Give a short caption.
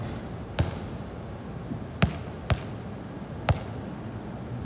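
Four sharp thumps over a steady low background rumble.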